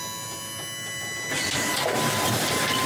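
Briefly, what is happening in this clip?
PJ tandem dump trailer's electric-hydraulic pump whining steadily as it raises the bed loaded with brush.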